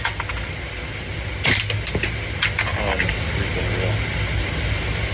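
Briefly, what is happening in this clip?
Suppressed shots from an 8-inch 300 Blackout AR-style rifle firing 220-grain subsonic rounds through a titanium CAT ODB suppressor.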